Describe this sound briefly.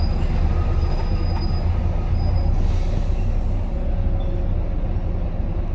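Volvo B9TL double-decker bus's six-cylinder diesel engine running with a steady low rumble, heard from inside the upper deck.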